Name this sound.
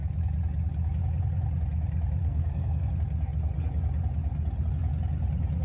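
car engine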